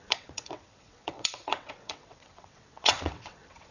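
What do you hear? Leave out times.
Irregular sharp metal clicks and clacks of locking pliers being set and clamped on the stub of a broken muffler screw in a Stihl MS291 chainsaw cylinder.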